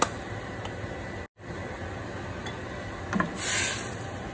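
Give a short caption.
Wooden spoon stirring a pot of stock with diced turnips and onions, scraping and knocking against the stainless steel pot, over a steady background noise.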